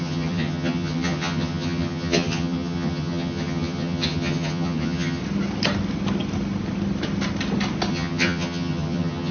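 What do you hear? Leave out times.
Goat kid suckling from a feeding bottle: faint, irregular wet clicks and smacks from the teat, a few of them sharper and louder, over a steady low hum.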